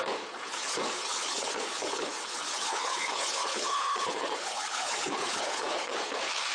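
Ground fountain firework spraying sparks: a continuous hiss with scattered crackles and pops, swelling louder near the end.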